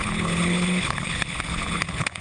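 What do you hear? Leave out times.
Subaru WRX STI's 2.5-litre turbocharged flat-four engine under hard acceleration on an autocross run. Its note climbs again and again and drops back as the driver goes on and off the throttle between cones, over a steady rush of wind and road noise on the exterior-mounted camera.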